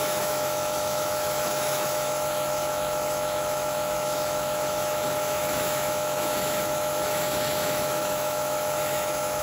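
Kärcher K5 Compact pressure washer running, heard faintly: a steady motor hum with an even hiss from the spray jet on paving slabs.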